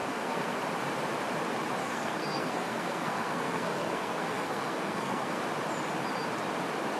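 Shallow river running over rocks in a riffle, a steady rushing of water. A bird chirps faintly twice, a few quick high notes falling in pitch.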